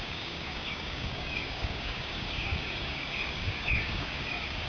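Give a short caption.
Birds chirping.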